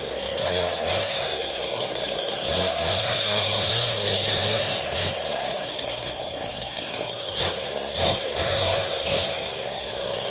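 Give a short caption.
Osaka two-stroke chainsaw running steadily.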